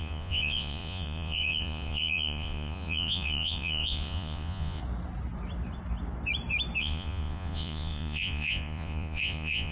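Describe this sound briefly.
Northern mockingbird singing a run of varied, mimicked phrases, each repeated several times before it switches to a new one.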